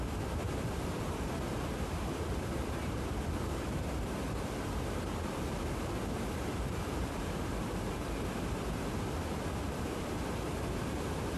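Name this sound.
rushing water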